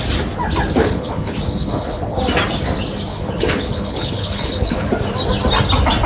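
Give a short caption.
Chickens clucking softly and intermittently as they peck at food on the ground, short scattered calls from several birds. A low rumble comes and goes underneath.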